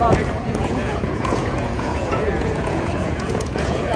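Indistinct background voices, too faint to make out words, over steady outdoor noise, with a few sharp clicks.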